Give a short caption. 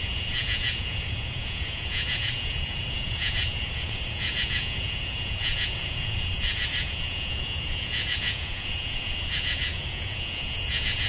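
Evening chorus of crickets.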